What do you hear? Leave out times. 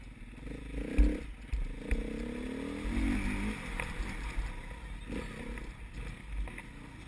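Enduro dirt bike engine heard from on board, revving up and down over and over as the throttle opens and closes through the course, with repeated knocks and rattles from the bike over rough ground and wind rumble on the microphone.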